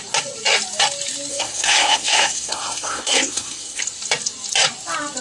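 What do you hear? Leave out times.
Stir-frying in a metal wok: food sizzling in hot oil while a metal utensil stirs and scrapes against the pan, with many irregular sharp clacks.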